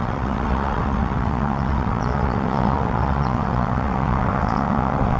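Steady outdoor background noise with a low rumble, with faint bird chirps and one short, high, falling whistle about four and a half seconds in.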